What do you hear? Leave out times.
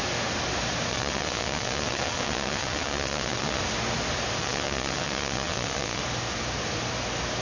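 Steady, even hiss with a low hum underneath and a faint high tone; nothing starts or stops.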